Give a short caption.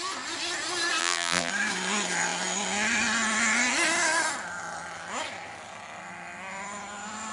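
HPI Firestorm nitro RC truck's small two-stroke glow engine running, settling to a steady idle between repeated bursts of revving that rise and fall in pitch as the truck is driven hard on loose ground.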